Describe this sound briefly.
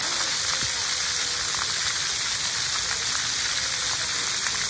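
Splash pad water jets spraying and pattering steadily onto wet concrete, an even hiss of falling water.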